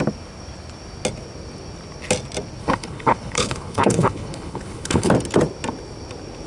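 A sea robin croaking in the hand in short, irregular grunts while it is being unhooked, mixed with handling knocks. The loudest croaks come about four to five seconds in.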